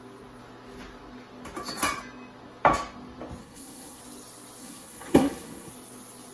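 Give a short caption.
Stainless steel pot and lid clanking at a kitchen sink: a short rattle.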